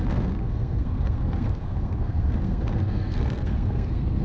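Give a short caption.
Steady wind noise rushing over the microphone of a camera on a bicycle moving at racing speed.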